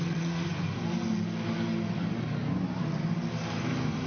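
Several compact-car demolition derby engines running and revving together, their pitch rising and falling.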